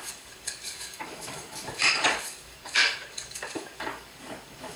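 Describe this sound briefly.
Wooden jaw pads and a steel axe head being handled and fitted into a bench vise: scattered light knocks, clacks and scrapes of wood and metal.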